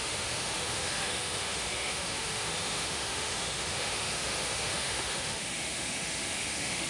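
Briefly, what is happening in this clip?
Waterfall running, a loud steady rush of falling water.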